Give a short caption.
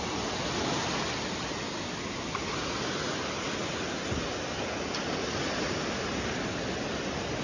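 Ocean surf washing up a sandy beach, a steady rushing noise, with wind buffeting the microphone.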